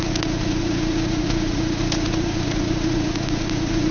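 Loud, steady background hiss and hum with one constant tone running through it, and a few faint clicks.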